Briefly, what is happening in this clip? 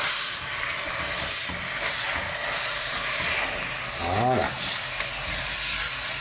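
Lamb pieces cooking in oil in a stainless steel pot, sizzling faintly.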